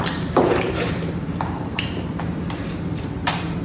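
Boiled blue crab shells being cracked and picked apart by hand: a handful of sharp, irregular snaps and clicks, the strongest right at the start and about three and a half seconds in.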